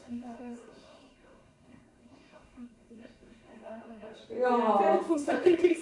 Wewelsfleth, Deutschland - ebbe & flut
gaststätte ebbe & flut, deichreihe 28, 25599 wewelsfleth